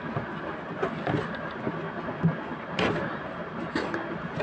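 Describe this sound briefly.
A cloth-covered finger wiping inside a sewing machine's metal bobbin hook and its plastic housing: faint rubbing with scattered light clicks and taps.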